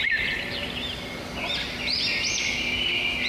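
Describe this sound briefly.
Small birds chirping in repeated bursts of quick high notes, over a faint steady low hum.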